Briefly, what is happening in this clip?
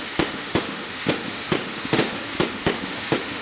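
Fireworks display.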